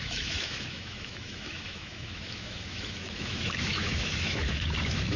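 Lake water splashing and lapping, growing louder toward the end with a low rumble.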